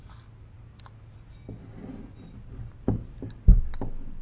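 Metal garage door opener parts, the drive-gear bearing plate and its shaft, being handled: light clicks and rattling, then two knocks and a loud low thump about three and a half seconds in as they knock against the wooden workbench.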